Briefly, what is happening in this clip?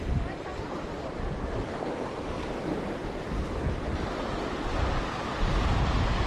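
Surf breaking and washing up on a sandy beach in repeated surges.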